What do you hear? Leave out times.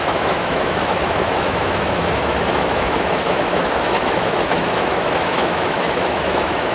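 Heavy rain pouring down steadily: a dense, even hiss of drops with no letup.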